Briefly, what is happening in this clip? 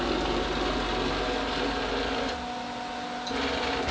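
Servo motors and ball screws of a Techno CNC router driving the axes through the homing cycle: a steady mechanical whine and hum.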